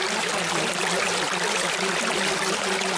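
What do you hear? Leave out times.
Steady rushing noise like a flowing stream, unchanging throughout, with a faint wavering low hum underneath.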